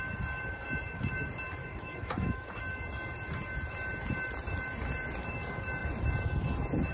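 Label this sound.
crossing bell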